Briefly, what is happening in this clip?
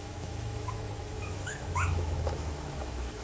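Newborn Cavalier King Charles Spaniel puppies whimpering, a few faint, short rising squeaks.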